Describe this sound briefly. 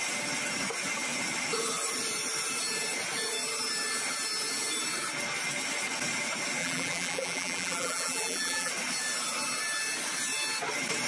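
Bandsaw running steadily while it rips along a thick rough-sawn hardwood board fed by hand against a fence.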